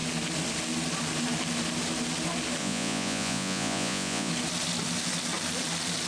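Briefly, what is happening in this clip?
A steady machine hum with a loud hiss over it, whose tone changes abruptly a few times.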